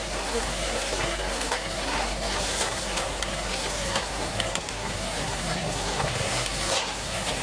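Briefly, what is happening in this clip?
Whole fish deep-frying in a wok of hot oil: a loud, steady sizzle full of fine crackles, with a low steady hum underneath.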